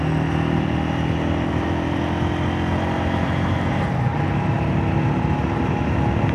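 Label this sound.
motorcycle engine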